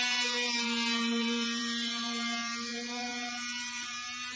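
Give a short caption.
Milwaukee cordless oscillating multi-tool with a razor blade fitted, cutting through a sheet of material.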